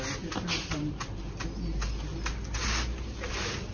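A thatcher's leggett, a flat wooden dressing tool, knocking and dressing the ends of the reed thatch into place: a series of irregular dull knocks with rustling reed, and a longer rustle about three seconds in.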